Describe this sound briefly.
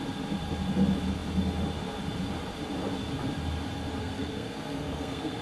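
Running noise inside a 24-series sleeper coach at speed.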